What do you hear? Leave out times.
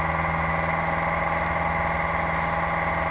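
Light aircraft's engine and propeller running steadily, heard from inside the cockpit in flight.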